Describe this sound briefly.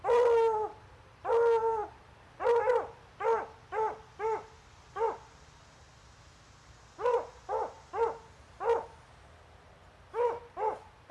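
Dog barking loudly and repeatedly. A few longer barks come first.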